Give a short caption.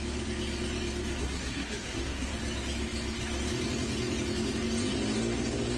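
Cold motorcycle engine in a modified garden pulling tractor running steadily after a choked start.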